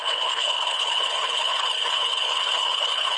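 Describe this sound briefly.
A train of 3D-printed plastic gears spinning at high speed in a water-filled housing, churning the water: a loud, steady mechanical whine with a strong high tone, while lower tones climb slowly as the gears speed up.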